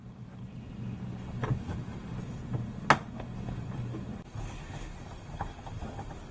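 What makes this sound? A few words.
power drill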